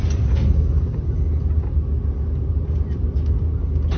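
Steady low rumble of a vehicle's engine and tyres heard from inside the cab as it creeps onto a ferry's vehicle deck, with a few faint clicks near the end.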